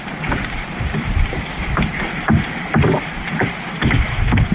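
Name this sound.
wooden boat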